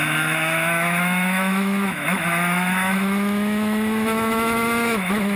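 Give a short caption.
Yamaha YZ85 two-stroke single-cylinder engine in a 1994 Honda RS125 road racer, run hard around a track.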